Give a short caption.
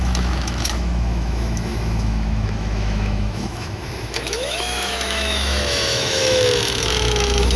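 Stryker powered ambulance cot and its autoloader running their electric-hydraulic motors as the cot is unloaded.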